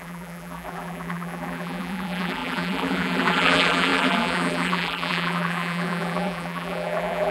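Opel Kadett rally car approaching at speed, its engine running hard and growing louder to a peak as it passes close about four seconds in. The engine note then carries on at high revs and falls away sharply just before the end as the car drives off.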